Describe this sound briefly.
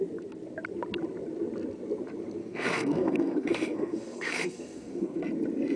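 Heard underwater.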